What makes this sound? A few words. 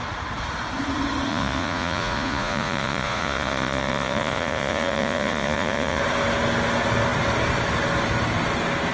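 tractor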